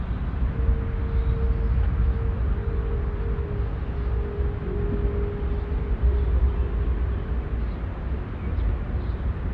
Cetatuia Park, Klausenburg, Rumänien - Cluj, Cetatuia, Fortress Hill, day sound installation
At the monument of Cetatuia. A recording of the multi channel day composition of the temporary sound and light installation project Fortress Hill interfering with the city sound and light wind attacks. headphone listening recommeded.
Soundmap Fortress Hill//: Cetatuia - topographic field recordings, sound art installations and social ambiences
Cluj-Napoca, Romania